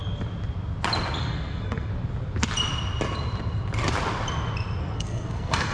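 Badminton rally: racket strings hitting the shuttlecock about every one to two seconds, with short high squeaks of shoes on the wooden court floor between the hits. A steady low hum runs underneath.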